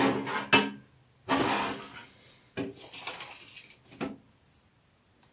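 Air fryer basket knocking and scraping as it is handled and set down on a glass hob. A loud clatter with a brief ring comes first, then a second scrape, softer scrapes and a short knock.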